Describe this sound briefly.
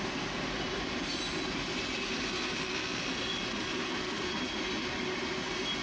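Freight train of autoracks, gondolas and covered hoppers rolling past at a grade crossing: a steady rumble and rattle of cars and wheels on the rails, with thin high wheel-squeal tones running through it.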